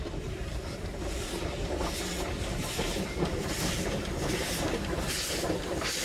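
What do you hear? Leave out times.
Two narrow-gauge steam tank locomotives double-heading a passenger train.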